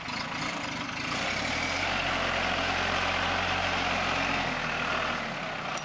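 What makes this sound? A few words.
tractor engine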